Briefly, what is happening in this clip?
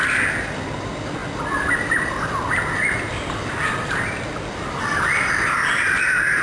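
Birds chirping and calling.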